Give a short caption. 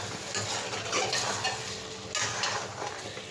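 Chicken with onion-cashew paste frying in a kadai with a steady low sizzle.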